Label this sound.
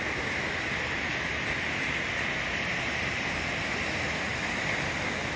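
waterfall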